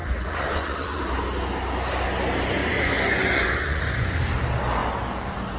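Single-engine light aircraft's piston engine and propeller droning as it comes in low over the runway to land, swelling as it passes about halfway through and easing off near the end.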